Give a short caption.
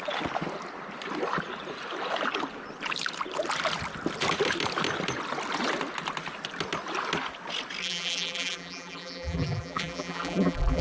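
Water lapping and slapping against the hull of a drift boat.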